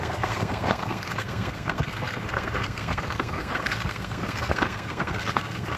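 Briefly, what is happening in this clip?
Intercity bus driving along a highway: a steady engine drone under road and wind noise, heard from a passenger seat by the window.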